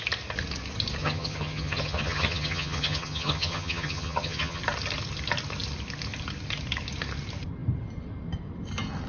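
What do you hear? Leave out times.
Breaded mozzarella onion rings deep-frying in hot oil.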